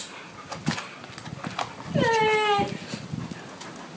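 A pit bull giving one drawn-out, slightly falling whine about two seconds in, with a few faint clicks around it.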